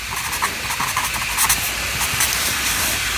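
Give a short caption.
Pen writing on paper: faint scratching of short strokes as a word is written by hand.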